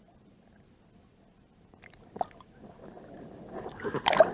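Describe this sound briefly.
Lake water splashing and gurgling against an action camera's waterproof housing as it skims the surface and dips under. Irregular splashes and knocks.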